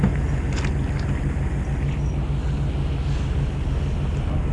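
Fishing boat's engine running steadily with a low hum, and a few faint clicks about a second in.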